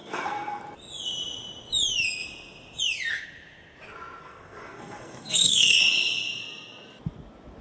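Malayan tapir giving high-pitched whistling squeals of alarm: about four calls, each dropping quickly in pitch and then holding, with the longest and loudest about five and a half seconds in. They are loud enough to hurt the ears in the stall.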